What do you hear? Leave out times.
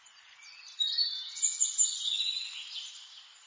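Birds singing: phrases of high chirps and fast trills, about four of them, with quieter gaps in between.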